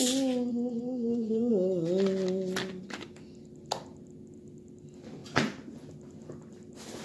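Plastic root beer bottle twisted open with a short hiss of escaping carbonation, under a woman humming a few wavering notes for about three seconds. A few sharp knocks follow, the loudest about five and a half seconds in.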